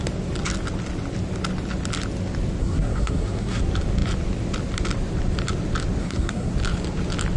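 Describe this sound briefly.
A cat crunching dry kibble: a steady run of irregular sharp crunches as it chews.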